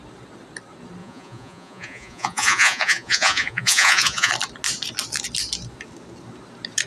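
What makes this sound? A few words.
plastic packaging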